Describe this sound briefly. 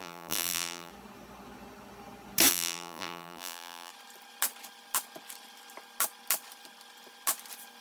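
Pneumatic staple gun firing staples through the vinyl rear window into the tack strip.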